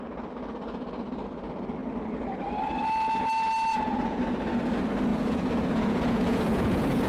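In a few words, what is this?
steam locomotive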